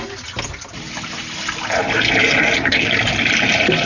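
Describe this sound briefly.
Water poured into a stainless steel sink and running down its drain and hose: a leak test of the newly fitted drain. A few clicks come first.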